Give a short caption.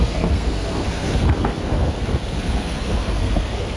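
Hurricane eyewall winds blasting the microphone: a loud, unbroken rush with heavy low buffeting that rises and falls in gusts.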